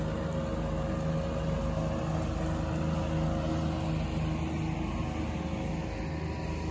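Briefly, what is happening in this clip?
Farm tractor engine running steadily under load, powering a tractor-pulled forage harvester that chops standing grass and blows it into a trailing wagon: a continuous low engine drone with a constant whirring rush from the chopper.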